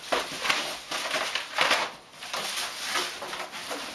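A dog going after balloons: an uneven run of short, noisy scuffles and rustles, about two or three a second.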